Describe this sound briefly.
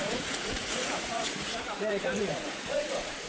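Small forest stream running over a little waterfall: a steady wash of water, with indistinct voices.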